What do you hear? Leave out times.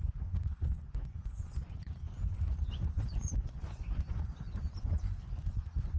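Wind buffeting an outdoor camera microphone in gusts, an uneven low rumble, with faint short chirps of birds in the background.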